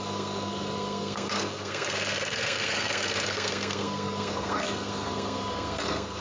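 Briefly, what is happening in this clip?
Industrial single-needle sewing machine stitching along a fabric edge.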